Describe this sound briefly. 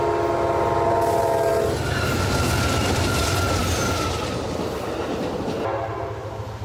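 Freight train diesel locomotive horn sounding several chord blasts, two of them long, over the steady rumble of the passing train. Later the freight cars roll by with their wheels clacking over the rail joints.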